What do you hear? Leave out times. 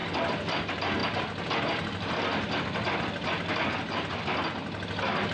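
Sunward SWE210 hydraulic excavator at work: its diesel engine runs steadily under load.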